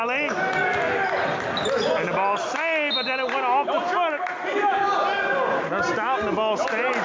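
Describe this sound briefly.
Basketball bouncing on a hardwood gym floor during play, amid a steady mix of players' and spectators' voices echoing in the gym.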